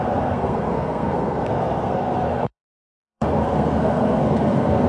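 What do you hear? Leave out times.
Steady road and engine noise inside the cabin of a sound-deadened Mazda BT-50 ute cruising at highway speeds, with two brief silent breaks where one recording cuts to the next.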